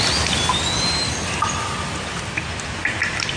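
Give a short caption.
Birds calling over a steady background wash.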